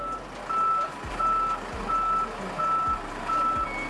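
Backup alarm of a Shantui backhoe loader beeping evenly, about three beeps every two seconds, over the machine's running engine.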